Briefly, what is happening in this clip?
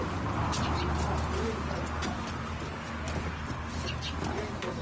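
Small birds chirping in short high calls.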